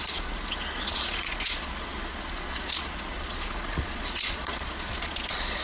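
Raw cabbage leaves being pinched and torn apart by hand over a pot of soup: a few faint, crisp snaps and crunches, scattered irregularly.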